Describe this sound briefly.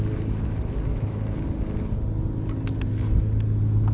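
A steady low mechanical hum, like an engine or motor running, holding one pitch throughout, with a few faint clicks and rustles.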